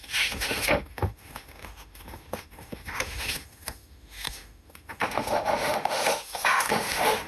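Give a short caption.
Cardboard box, paper leaflet and plastic packaging rustling and crinkling in bursts as they are handled.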